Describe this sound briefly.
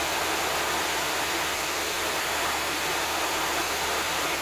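Steady rush of airflow and engine noise heard inside an airliner in flight.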